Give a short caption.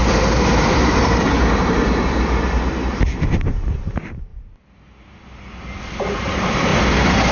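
A high-speed Azuma passenger train passing at speed, loud, breaking off abruptly.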